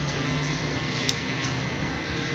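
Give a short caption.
Steady background noise with a faint hum, over which a screwdriver wrapped in a cloth gives a few light clicks and scrapes as it pries at a car door's window trim strip.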